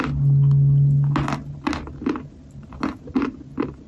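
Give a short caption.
Dry chalk being crunched and chewed close to the microphone.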